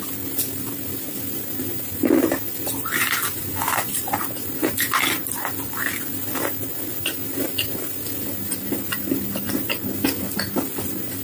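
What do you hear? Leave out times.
Pieces of wet chalk coated in paste being bitten and chewed.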